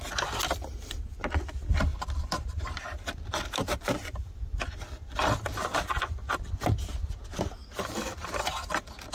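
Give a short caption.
Irregular scraping, rubbing and light clicking of a wire being fished up behind the dashboard through its plastic frame.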